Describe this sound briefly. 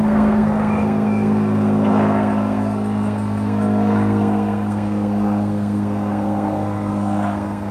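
Car engine idling, a steady low hum that holds at one pitch throughout.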